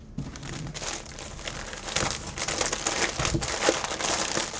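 Black plastic bubble-wrap mailer crinkling and rustling as it is handled and pulled open. The crackling starts about half a second in and grows louder and denser from about two seconds in.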